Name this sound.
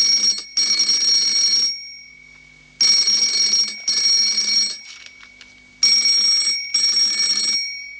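telephone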